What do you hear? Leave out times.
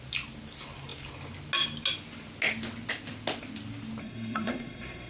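A person chewing food close to the microphone.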